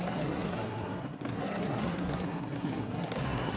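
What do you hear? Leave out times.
Aerial fireworks display: a dense, continuous barrage of shell bursts.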